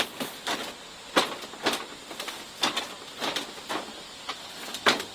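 A string of sharp, irregular knocks or taps, about two a second, a few of them louder than the rest.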